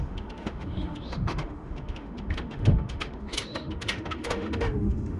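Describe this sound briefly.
Irregular clicks and knocks.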